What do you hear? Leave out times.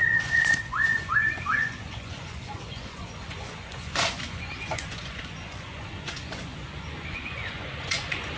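A forest bird calling with short whistled notes.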